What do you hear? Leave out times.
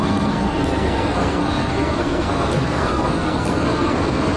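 Dense, steady experimental noise-drone texture: a rumbling wash of noise with short faint tones drifting through it.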